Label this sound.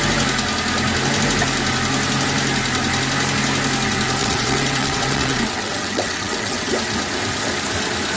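outboard engine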